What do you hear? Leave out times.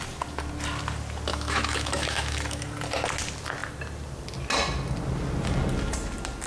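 Footsteps crunching over a gritty, rubble-strewn floor.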